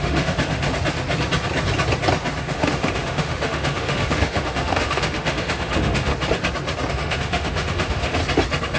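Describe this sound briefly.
Narrow-gauge steam locomotive running with its train, heard from close behind the engine: a steady, loud mix of exhaust and wheels clattering on the rails.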